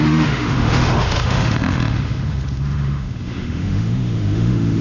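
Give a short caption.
Racing dirt bike engines revving hard and shifting as riders pass at speed, the pitch climbing and dropping again and again through the gears.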